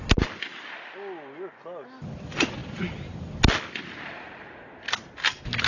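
Two shotgun shots about three seconds apart, each a single sharp bang that dies away quickly, fired at thrown clay pigeons. A few light clicks follow near the end.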